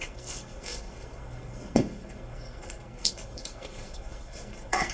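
Hand-eating sounds: rice and curry squishing between fingers, with wet chewing and lip smacks, soft and intermittent. A sharper click comes about two seconds in, and a brief louder smack near the end.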